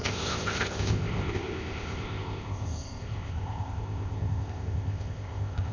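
Steady low rumble of a motor vehicle engine running, with a brief swell of noise about half a second in.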